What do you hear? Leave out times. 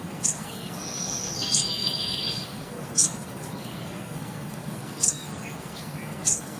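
Birdsong laid on as a looped background track.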